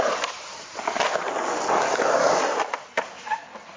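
Skateboard wheels rolling across a smooth concrete bowl, the rush of wheel noise swelling and fading as the skater carves. A few sharp clicks come from the board. The rush drops away about three seconds in.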